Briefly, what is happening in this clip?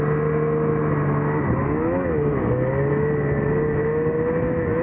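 Snowmobile engine running hard through deep snow, its pitch rising and falling repeatedly as the throttle is worked.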